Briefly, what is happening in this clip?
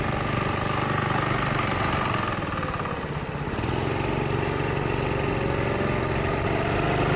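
Go-kart engine heard from the driver's seat during a lap, running hard with its note dropping and rising as the kart brakes into corners and accelerates out.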